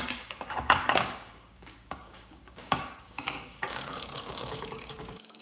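LEM vertical hand-cranked sausage stuffer being handled: sharp metal clicks and knocks as its stainless canister and piston are set in place, then a short stretch of mechanical rattle from the crank gearing about three and a half seconds in.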